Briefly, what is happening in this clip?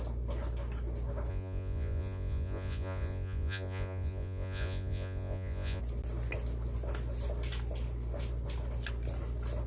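A man chewing pizza with his mouth close to the microphone, giving many small wet clicks and smacks, over a steady low hum.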